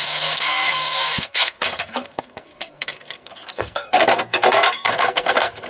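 Cordless drill boring through a thin metal mounting plate, running steadily for about a second and a half, then stopping abruptly. A string of sharp clicks and knocks follows as metal parts are handled and fitted.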